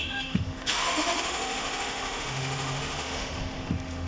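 Lexus LX570's V8 engine being started about a second in, catching and then settling as it runs, on a newly replaced fuel pump.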